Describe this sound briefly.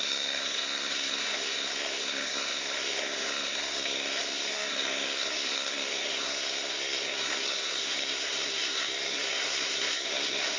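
DeWalt DCF887 XR brushless impact driver hammering without a break on its top speed setting as it drives a 10-inch by half-inch lag screw into a log.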